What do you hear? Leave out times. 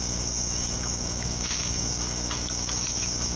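Night forest ambience: a steady high insect trill.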